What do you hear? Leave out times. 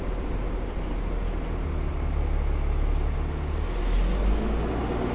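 Dennis Dart SLF bus diesel engine running with its radiator cooling fan on, heard from inside the rear of the saloon.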